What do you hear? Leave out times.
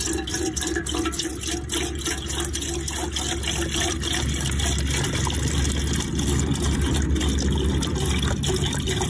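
Milk being poured in a long continuous stream into a pot, the pour growing steadily louder as it goes.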